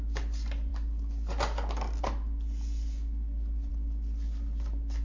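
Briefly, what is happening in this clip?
Tarot deck being shuffled by hand and cards laid onto a wooden table.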